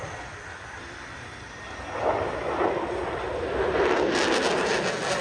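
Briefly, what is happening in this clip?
F-22 Raptor's twin afterburning turbofan engines, a loud rushing jet noise.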